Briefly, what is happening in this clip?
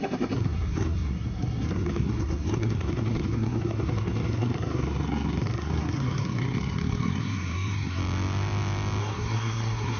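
Racing lawn mower's engine heard from on board, running hard, its pitch rising and falling as it accelerates and backs off, with several abrupt changes in the sound.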